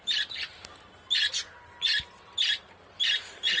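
Young budgerigar held in the hand, squawking: about five short, harsh calls, roughly half a second to a second apart.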